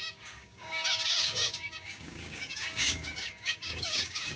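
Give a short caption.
A flock of zebra finches calling: many short, overlapping chirps and beeps.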